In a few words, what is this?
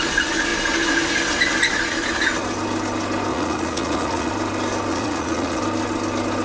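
drill press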